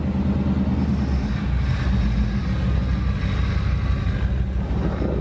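1988 Chevrolet Silverado pickup's engine idling with a steady low rumble, the engine still cold.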